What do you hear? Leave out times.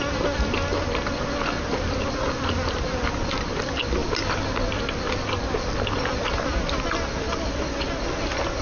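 A flying insect buzzing steadily with a slight waver close to the microphone. Scattered sharp clicks and smacks come from a person tearing and chewing roasted chicken legs.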